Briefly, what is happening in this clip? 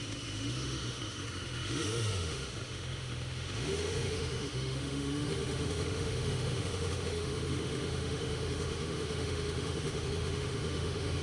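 2013 BMW S1000RR inline-four engine idling with a rattle, its throttle blipped a few times so the revs rise and fall.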